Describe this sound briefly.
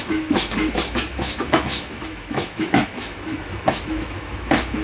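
Irregular clicks, taps and light scrapes of hand tools working against a steel Land Rover door-top frame while its glass is fitted, over a faint steady low hum.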